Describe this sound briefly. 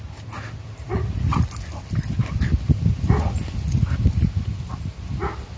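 Two dogs at play, giving about half a dozen short yips and whines.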